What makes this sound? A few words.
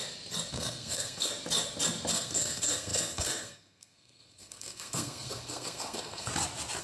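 utensils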